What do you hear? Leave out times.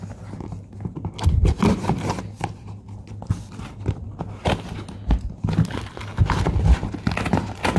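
Packing tape and a paper shipping label being peeled and torn off a cardboard box, with crinkling and irregular knocks as the box is handled.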